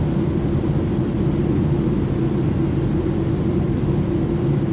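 Steady low drone of an airplane in flight, heard from inside the cabin, with a humming band in the lower middle.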